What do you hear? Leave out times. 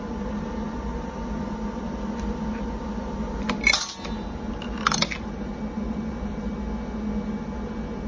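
Induction annealer for brass cartridge cases running through its cycle.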